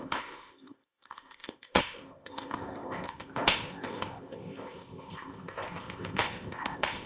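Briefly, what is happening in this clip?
Irregular sharp clicks and knocks of kitchen utensils and cookware being handled on a counter.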